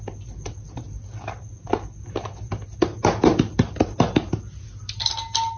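Slime being squished and pressed by hand, giving a run of wet clicks and pops that grows denser and louder in the middle, then a short squeaky note near the end.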